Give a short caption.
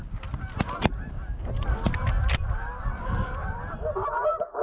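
A flock of Canada geese honking in flight.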